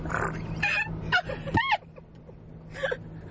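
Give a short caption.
Women's wordless reactions to a shot of harsh liquor: gasps and breathy exhales.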